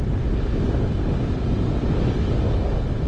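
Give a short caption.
Wind rushing over an action camera's microphone on a moving motor scooter, with the scooter's engine and road noise underneath.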